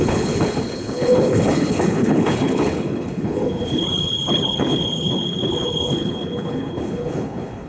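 Empty Koki 20B container flatcars of a freight train rolling past over rail joints, the clatter of the last wagons' wheels fading as the train moves away. A high, steady metallic squeal rings out from about three and a half seconds in for about two seconds.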